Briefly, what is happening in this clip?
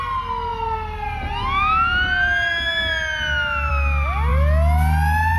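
Fire engine sirens.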